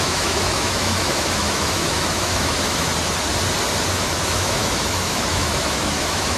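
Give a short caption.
Man-made waterfall cascading down rockwork into a pool: a steady rushing of falling water.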